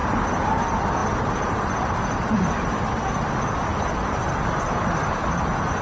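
Low, steady background hiss with a thin, high, constant whine and a couple of faint, brief murmurs.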